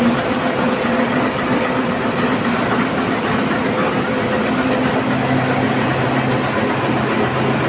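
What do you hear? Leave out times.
Ship's diesel engines running steadily in the engine room.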